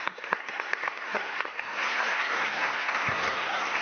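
Audience applauding: separate claps at first, thickening into dense, steady applause about halfway through.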